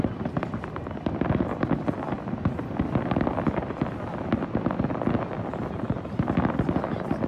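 Aerial fireworks display: many shells and crackling stars bursting in rapid succession, a dense, unbroken run of bangs and pops.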